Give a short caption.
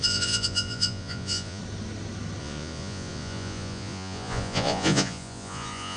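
A metal bar spoon clinks rapidly against a glass as milk is stirred.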